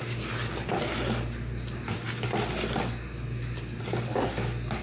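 Wire whisk stirring flour into cake batter in a plastic bowl: a soft wet stirring with a few light, irregular taps of the whisk against the bowl, over a steady low hum.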